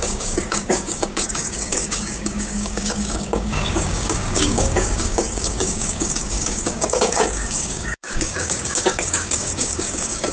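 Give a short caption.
Wooden spatula stirring and scraping broken wheat rava around a dry stainless steel pan: faint, irregular scrapes and light clicks of the grains against the metal.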